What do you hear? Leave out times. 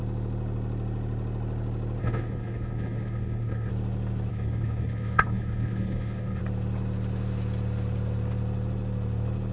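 Bobcat T300 skid steer's diesel engine running at a steady drone.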